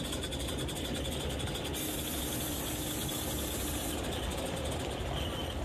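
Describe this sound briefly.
16mm-scale live-steam model locomotives.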